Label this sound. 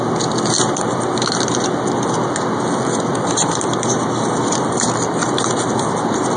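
paper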